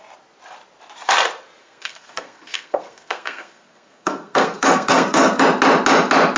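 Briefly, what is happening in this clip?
Claw hammer driving a nail into a wooden board.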